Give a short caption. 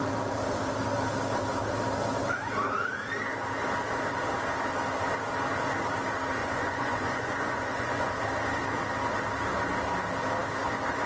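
Makino MC65 horizontal machining center running with its spindle brought up: a steady mechanical whine over a low hum.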